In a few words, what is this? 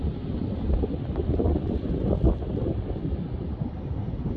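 wind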